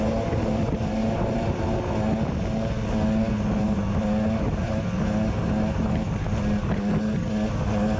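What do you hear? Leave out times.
KTM EXC 125 single-cylinder two-stroke engine with an HGS exhaust, ridden hard.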